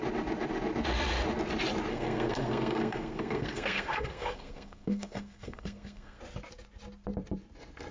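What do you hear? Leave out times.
Benchtop drill press running with a steady motor hum while its bit bores through 3/4" plywood several times, each plunge a short burst of cutting noise.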